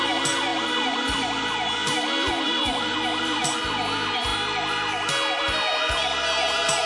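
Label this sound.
siren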